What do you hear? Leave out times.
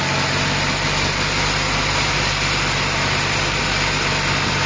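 Swaraj 744 FE tractor's three-cylinder diesel engine running at a steady speed as it pulls cage wheels and an implement through a flooded paddy field.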